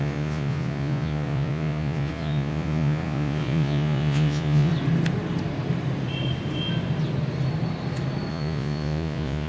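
Steady low hum of background noise, with a few faint short high tones about halfway through.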